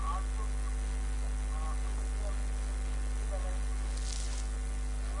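Steady low electrical mains hum, with faint scattered chirps and a brief hiss about four seconds in.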